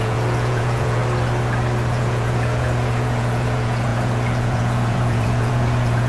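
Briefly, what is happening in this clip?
Aquarium filter running: a steady hum under a soft, even trickle of water.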